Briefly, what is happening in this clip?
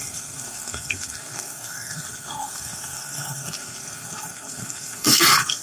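Noodles and vegetables sizzling steadily in a wok on a gas burner, with a metal spatula stirring and knocking against the pan.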